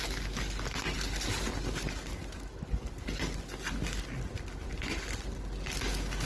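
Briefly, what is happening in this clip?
Bubble wrap crinkling and crackling in irregular bursts, with some tearing, as hands pick at the tape and pull the plastic wrapping open.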